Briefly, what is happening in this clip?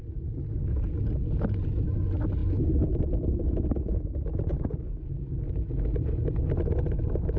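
Riding a bike down a rough gravel track: a steady rumble of wind buffeting the microphone and tyres over stones, with many sharp rattles and knocks as the bike jolts over the loose rock.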